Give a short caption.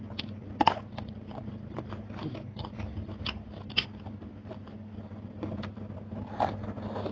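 Close-miked eating sounds: wet chewing and irregular sharp crunches of crisp food, such as fried fish and raw young eggplant, over a steady low hum.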